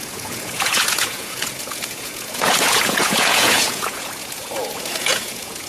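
Rubber boots wading in shallow, muddy marsh water, sloshing and splashing in irregular bursts; the loudest splash starts sharply a little under two and a half seconds in.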